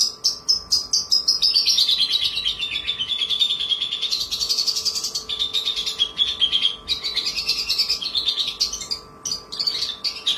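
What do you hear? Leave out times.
Javan bush lark singing a long, fast, unbroken trill of high notes, its pitch wavering up and down.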